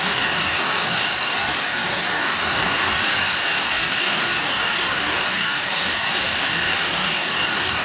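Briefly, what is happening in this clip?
Hawker Siddeley Nimrod MR2's four Rolls-Royce Spey turbofans running at low taxi power: a loud, steady jet whine with several high ringing tones over the rush of the exhausts.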